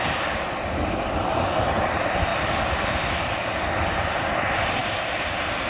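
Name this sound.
turboprop engine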